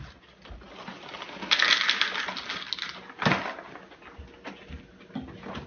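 A clattering stream of many small hard pieces, like dry food or small items poured or shaken in a container, lasting about a second and a half, followed by one sharp knock and a few light handling clicks.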